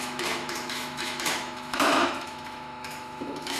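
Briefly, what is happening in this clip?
Glued birch furniture board cracking and splintering as a hydraulic press bends it to failure: a run of sharp, irregular cracks that come thicker and faster as the board gives way.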